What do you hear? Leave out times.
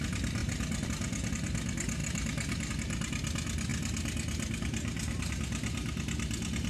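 Vintage John Deere tractor's engine running hard under load as it drags a weight-transfer sled down a pulling track, a steady low pulsing beat that grows slightly fainter as the tractor moves away.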